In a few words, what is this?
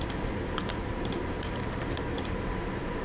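mouse and keyboard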